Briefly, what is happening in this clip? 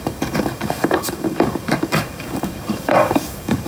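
Light scattered clicks and taps of hands working a cardboard gift box with a metal clasp and handle.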